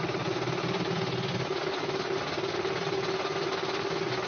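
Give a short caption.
CNY portable computerised embroidery machine stitching a test design: the needle rapidly punching while the hoop is stepped along, a steady fast mechanical chatter.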